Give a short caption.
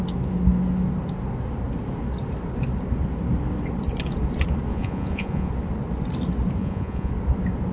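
Raccoon eating dry food, with scattered sharp crunches over a steady low hiss and rumble from the trail camera's microphone.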